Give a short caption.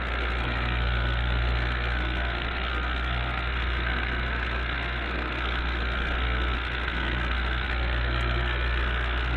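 Multiplex Funcopter RC helicopter's electric motor and rotor running steadily in flight, a loud, even whirring drone heard from the onboard camera.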